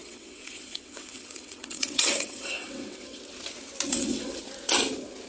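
Three brief rustling, tearing sounds close to the microphone, like leaves and stems being handled. The loudest comes about two seconds in, the others about four and five seconds in.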